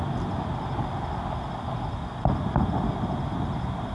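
Aerial firework shells bursting: a sharp bang right at the start and a pair of bangs about two and a half seconds in, over steady background noise.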